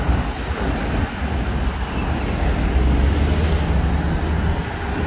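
Road traffic on a city street: cars and buses driving through an intersection, a steady low engine and tyre rumble with no single standout event.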